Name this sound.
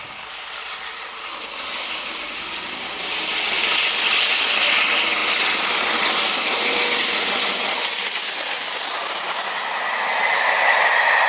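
steam train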